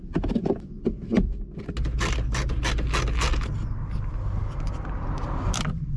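Hand work on plastic dashboard trim: a few sharp clicks as push-in plastic trim clips are seated, then a quick run of clicks and a steady scraping as a T20 Torx screwdriver turns screws into the glovebox housing.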